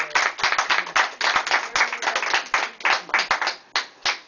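A small group of people applauding, the clapping thinning out to a few last claps near the end.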